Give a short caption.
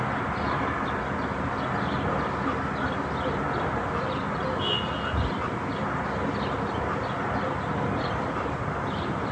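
Outdoor dusk ambience.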